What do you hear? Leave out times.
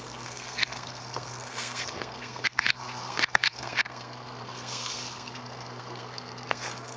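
Koi pond water trickling steadily, over a low steady hum.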